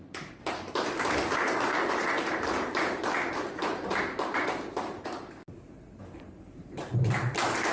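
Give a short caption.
Audience clapping in two spells.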